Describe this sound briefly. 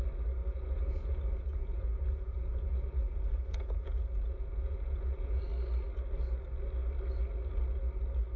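Wind buffeting a bike-mounted GoPro Hero 4 microphone while riding a road bike, a loud steady low rumble with road and tyre noise under it. Scattered sharp clicks and rattles come through the whole ride.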